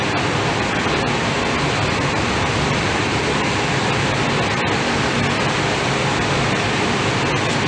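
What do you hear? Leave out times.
Steady rushing air-conditioning noise with a faint low hum in a stationary KL Monorail car, its doors open at the platform.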